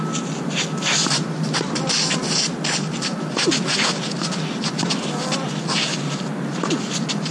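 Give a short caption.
Tennis rally.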